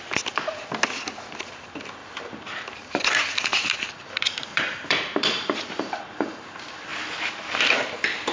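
Vinyl wrap film being worked onto a snowmobile's plastic nose by hand and squeegee: irregular short scrapes, taps and crinkles of the film. They come thickest from about a third to two thirds of the way through.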